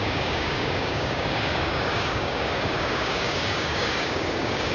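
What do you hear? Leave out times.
Boeing KC-46 Pegasus tanker's two Pratt & Whitney PW4062 turbofans at high thrust during a high-speed taxi run.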